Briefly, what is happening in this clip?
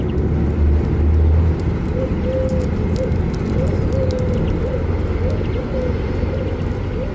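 Eurasian collared doves cooing softly and repeatedly.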